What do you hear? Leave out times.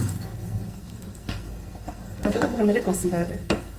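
Ginger-garlic paste and browned onions sizzling in oil in a non-stick pan, stirred with a wooden spatula that scrapes and knocks against the pan.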